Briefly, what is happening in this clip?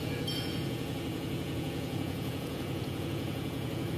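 An engine running steadily at idle, a constant low hum.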